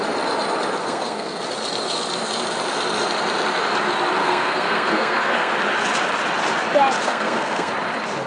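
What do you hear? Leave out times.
G-scale model train running on garden-railroad track.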